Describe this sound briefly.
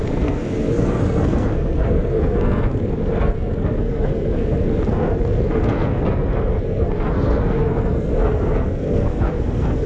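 Steady wind noise buffeting the microphone of a camera on a moving bicycle, with a low road rumble underneath.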